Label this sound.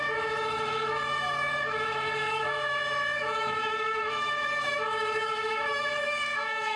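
siren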